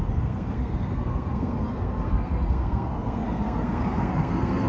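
Road traffic noise: a steady, rumbling wash of passing vehicles, swelling slightly near the end.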